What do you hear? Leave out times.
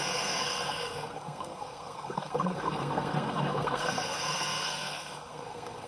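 Scuba diver breathing through a regulator underwater.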